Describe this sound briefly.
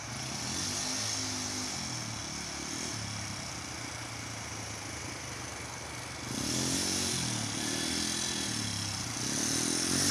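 Quad bike engine running, its pitch rising and falling with the throttle.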